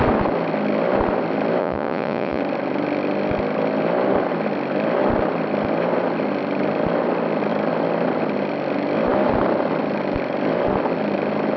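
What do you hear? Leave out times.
Engine of a radio-controlled Fokker D.VII model biplane running steadily at low power, propeller turning, heard close up from a camera on the airframe, with scattered short knocks.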